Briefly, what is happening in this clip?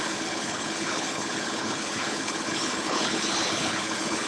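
Gas brazing torch flame hissing steadily on a radiator tank, over a steady mechanical hum.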